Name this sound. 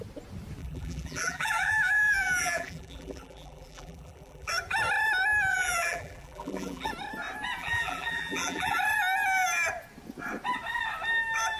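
rooster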